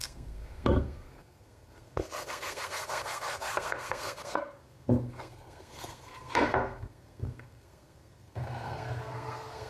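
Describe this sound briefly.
Chalk drawing on a small wooden-framed chalkboard: scratchy strokes, one long rapid rasping stretch and a smoother one, broken by short scrapes and sharp taps of the chalk against the board.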